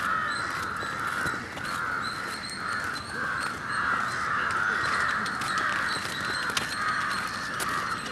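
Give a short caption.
A constant, dense chorus of many birds calling, pulsing without a break, with the odd sharp knock of a football being kicked.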